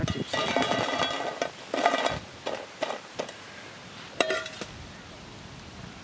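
Crisp fried bitter gourd chips tipped from a wire mesh skimmer onto a stainless steel plate: a clattering rattle of chips and metal scraping on metal, with the plate ringing, for about two and a half seconds. Then a few sharp knocks of metal on the steel plate, each with a short ring, the loudest near the end.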